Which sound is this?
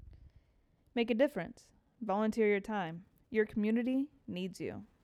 Speech > Solo speech
PSA – Volunteer in Your Community
A motivating PSA encouraging people to volunteer and strengthen their communities. Script: "Make a difference. Volunteer your time. Your community needs you."
CommunityLove, GiveBack, MakeADifference, PSA, PublicService, SupportLocal, Volunteer